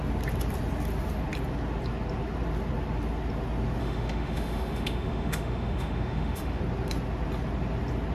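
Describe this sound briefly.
Close-miked mouth sounds of a person chewing a biscuit: soft smacks and small scattered clicks over a steady low background hum.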